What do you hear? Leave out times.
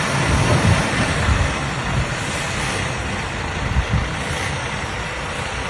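IVECO T-Way tipper truck's diesel engine running steadily as the truck crawls over rough, uneven dirt, with a few low thumps along the way.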